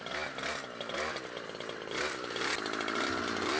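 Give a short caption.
Two-stroke brush cutter cutting grass and coming closer, growing steadily louder.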